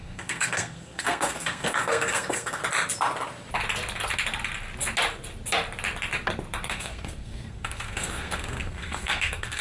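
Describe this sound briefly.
Ping pong balls being batted by kittens, clicking and bouncing irregularly on a tile floor, many light hollow taps in quick succession.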